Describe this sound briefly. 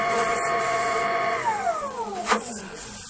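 An electric motor whines steadily at a few fixed pitches.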